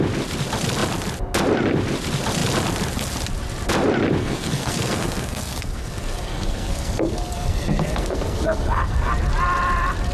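A bomb-disposal robot's high-pressure water disruptor fires into an ice cooler: a sharp blast followed by a long rush of blown-apart water and debris, heard three times about two seconds apart as the shot is replayed.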